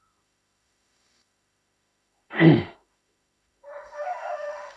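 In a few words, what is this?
rooster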